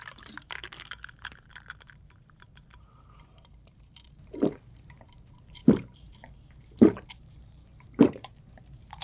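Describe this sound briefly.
Milky rice drink poured from a plastic bottle into a tall glass, a steady stream whose pitch rises as the glass fills.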